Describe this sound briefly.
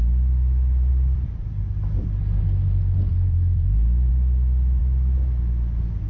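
Continuous low rumble of a car on the road.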